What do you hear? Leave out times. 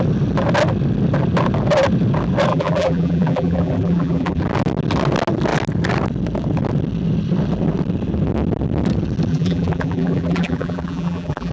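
Steady low rumble heard underwater in a river.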